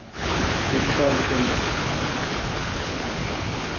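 Heavy rain pouring down on a wet street with wind: a steady, loud hiss that comes in about half a second in.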